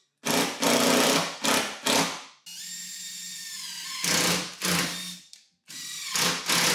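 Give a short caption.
Cordless impact driver driving screws into kitchen cabinet units in a string of short bursts.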